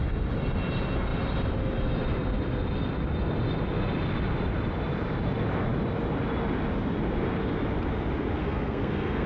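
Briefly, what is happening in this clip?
Boeing 777-300ER's twin GE90 turbofans on landing: a steady, loud jet engine noise with whine tones that slowly fall in pitch.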